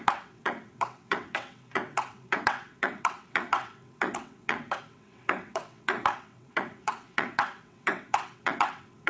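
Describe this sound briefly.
Table tennis rally.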